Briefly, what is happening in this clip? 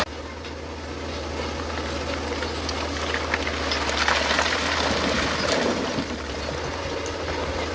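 Heavy diesel earthmoving machinery running with a low steady drone.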